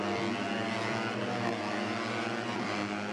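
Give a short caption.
Several racing motorcycle engines revving hard together as the bikes pass on the circuit, their pitches rising and falling and overlapping.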